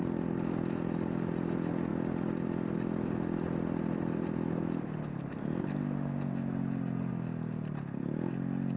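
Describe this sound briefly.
Honda Magna 50's small four-stroke single-cylinder engine, heard from on the bike while riding.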